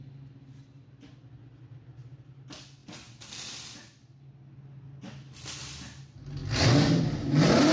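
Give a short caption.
A straight-piped 5.0L V8 with an X-pipe, no mufflers and side-exit dumps, loud and unmuffled. After a quieter stretch of clicks and knocks.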